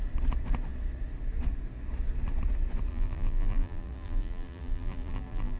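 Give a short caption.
Low steady rumble on the deck of a fishing boat, with scattered small clicks and taps scattered through it.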